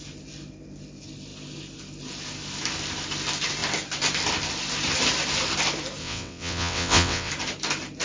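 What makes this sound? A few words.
plastic bag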